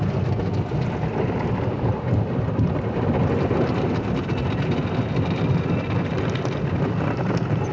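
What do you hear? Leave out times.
Car wash water jets and soapy spray pelting a car's windshield and body, heard from inside the cabin: a steady rushing, rain-like drumming with a few sharp taps.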